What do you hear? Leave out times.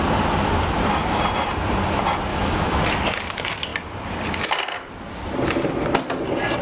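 Small metal hardware and Incra router fence parts clinking and clattering as they are handled, slid and fitted together on the router table top.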